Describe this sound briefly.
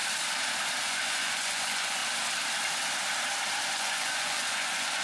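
Claas Lexion 8700 combine harvester running at full work while combining grain maize: a loud, steady machinery rush from the engine, threshing gear and maize header, with a faint steady whine.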